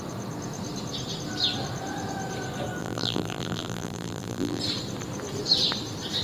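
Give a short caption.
A small bird chirping over and over.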